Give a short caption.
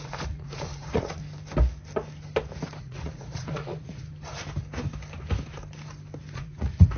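Handling noise from a padded foot strap on a foil board's deck: rustling, scraping and light clicks as it is pressed and worked by hand.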